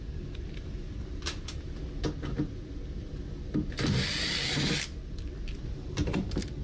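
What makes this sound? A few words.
impact driver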